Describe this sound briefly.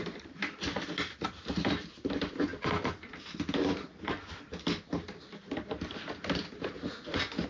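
Irregular plastic knocks, clicks and rubbing as a fuel pump and sender assembly and its corrugated fuel hoses are worked by hand down into the opening of a Ford Mondeo ST220 plastic fuel tank.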